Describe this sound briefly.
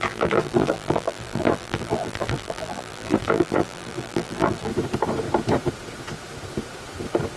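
Irregular light metal clicks and taps from a hex driver working the set screws of a GT2 pulley on a stepper motor shaft, with the motor handled and set against the wooden bench.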